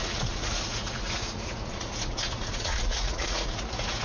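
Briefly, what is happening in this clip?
Foil wrappers of Panini Prizm basketball card packs crinkling and tearing as the packs are opened, with trading cards being handled and stacked. Faint, irregular rustles and clicks.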